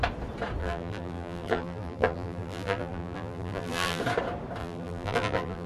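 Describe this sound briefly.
A hand blade shaving or scraping a wooden pole.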